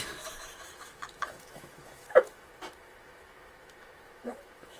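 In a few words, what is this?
laughter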